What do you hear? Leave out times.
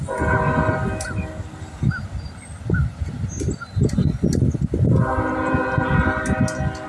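A train horn sounding two long blasts.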